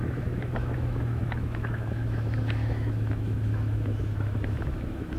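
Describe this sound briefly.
Yamaha Vixion's 150 cc single-cylinder engine running at high revs while engine-braking in first gear on a steep descent, a steady drone.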